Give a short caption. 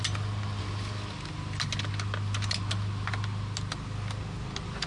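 Irregular small clicks and taps of plastic and metal parts being handled and fitted onto a truck steering column, over a steady low hum.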